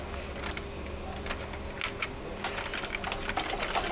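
Toshiba M751 VCR mechanism working with the lid off: irregular small plastic-and-metal clicks over a low motor hum that stops about two seconds in, with a louder run of clicks near the end.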